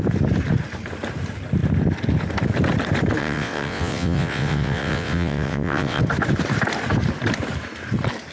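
Canyon Spectral 125 full-suspension mountain bike descending a dirt singletrack covered in dry leaves: wind buffeting the microphone over tyre noise, with frequent clicks and rattles from the bike over the bumps.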